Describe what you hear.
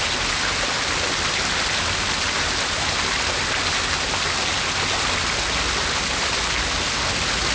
Soundscapes > Urban
A recording of water passing through a canal lock to fill up again.